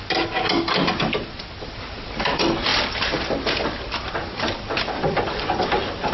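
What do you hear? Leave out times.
Scattered light clicks and knocks of hands handling a fluid bottle and the reservoir cap while topping up a power steering system.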